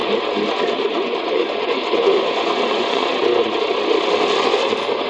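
Radiwow R-108 portable shortwave receiver on 6070 kHz, its speaker giving a rough copy of a weak station: steady hiss and static with the talk programme buried and barely made out.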